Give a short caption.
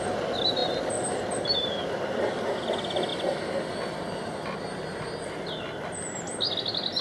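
G-scale garden model train running on its track: a steady rolling rumble of wheels on rail that fades over time.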